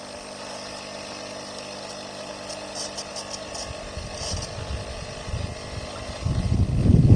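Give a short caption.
Tassimo pod machine brewing: its pump runs with a steady hum as hot water streams into a paper cup.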